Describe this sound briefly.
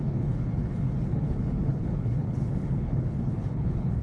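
Airliner cabin noise on the landing approach, heard from a window seat: a steady, even rumble of engines and airflow.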